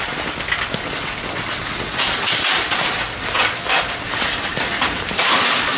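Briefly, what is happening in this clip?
Metal shopping trolleys rattling as they are pushed along.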